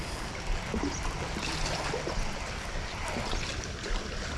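Water lapping and trickling against a fishing boat's hull in small, irregular splashes.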